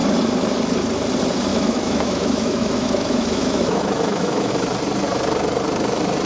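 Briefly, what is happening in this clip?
Fire department rescue helicopter hovering low overhead.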